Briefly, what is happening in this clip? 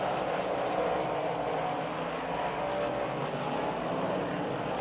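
A pack of 358 dirt modified race cars running on the track: many small-block V8 engines droning together, steady and loud with no break.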